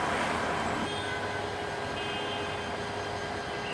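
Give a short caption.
A diesel locomotive hauls a metre-gauge passenger train slowly through yard points, with its engine running and the wheels rumbling over the rails in a continuous wash of train noise.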